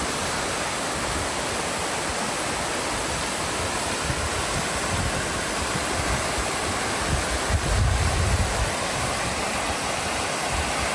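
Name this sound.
waterfall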